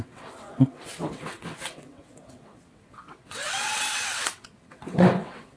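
Electric screwdriver runs for about a second, its motor whine rising and then falling as it drives a screw. Before it come light clicks and knocks of parts being handled, and near the end there is one loud clunk.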